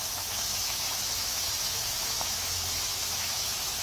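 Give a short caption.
Pork cutlets coated in minced lemongrass shallow-frying in hot oil in a metal pan, giving a steady, even sizzle.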